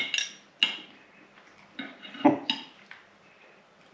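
A metal utensil clinking against the inside of a glass jar of pickled yabbies as pieces are fished out: a run of sharp, briefly ringing clinks, several in the first second and more around two to three seconds in.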